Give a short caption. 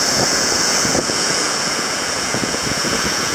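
Surf breaking and washing up a beach, a steady rushing, with wind buffeting the microphone in uneven low gusts.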